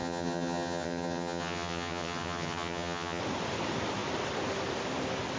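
Fast water pouring over a river weir: a steady, even rush of noise.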